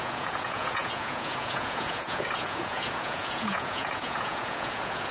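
Short crisp snips of a curved sickle blade slicing through a handful of fresh leafy greens, in quick irregular strokes over a steady hiss.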